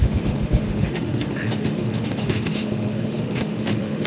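A table knife and fork scraping and clicking against a ceramic plate while cutting a piece of boiled chicken, with a few soft knocks in the first second.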